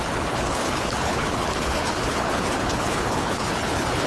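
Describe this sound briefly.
Steady rain falling, an even wash with many small, scattered drop ticks.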